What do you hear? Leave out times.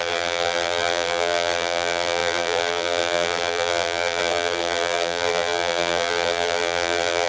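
Bullet-style personal blender motor running at full speed, blending carrots, ginger and lemon with water into juice.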